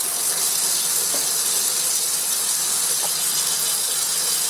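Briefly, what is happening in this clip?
Vacuum filtration rig: a loud, steady hiss as the vacuum draws through a fritted glass filter funnel.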